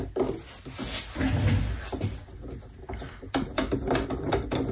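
Screwdriver backing a screw out of a sewing machine's bottom cover: faint, irregular small clicks and scrapes of the tip and screw, coming thicker near the end.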